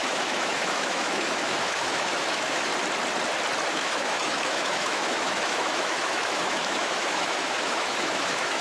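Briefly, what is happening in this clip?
Steady rushing of a flowing stream, with a few faint snatches of voice.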